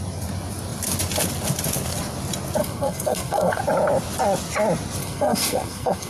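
Chickens clucking inside a bamboo coop: a run of short calls, two or three a second, in the second half. A few sharp clicks come before them.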